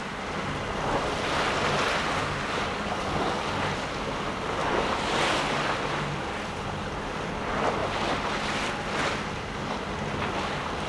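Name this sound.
boat wake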